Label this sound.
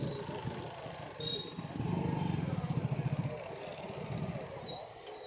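traffic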